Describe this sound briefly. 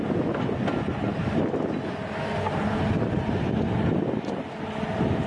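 Excavator's diesel engine and hydraulics running steadily under load.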